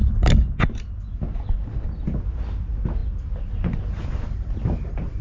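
Handling noise as a camera is picked up and carried: two sharp knocks about half a second and half a second in, then scattered light clunks and rustle over a low steady rumble.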